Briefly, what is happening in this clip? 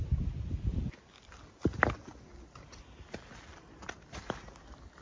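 Footsteps climbing a stony path.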